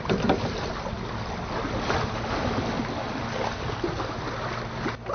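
Wind and water rushing past a sailboat under way, with a faint steady low hum beneath.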